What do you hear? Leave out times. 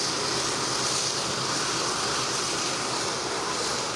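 BNSF intermodal freight train's cars rolling past close by: a steady rushing roar of steel wheels on rail, with a low steady hum underneath.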